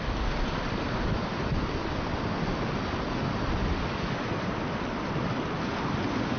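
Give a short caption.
Rushing whitewater of a river rapid, steady and loud, with splashes from kayak paddle strokes and wind buffeting the camera microphone.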